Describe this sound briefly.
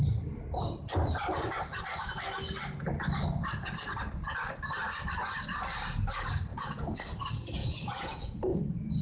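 Wire whisk beating a thick chocolate cream mixture in a metal pan, the wires scraping and squeaking against the pan in rapid strokes with brief pauses.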